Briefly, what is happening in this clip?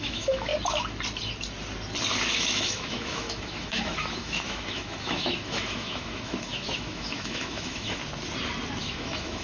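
Water poured from a metal cup into flour in an aluminium pan for bread dough, in several short pours.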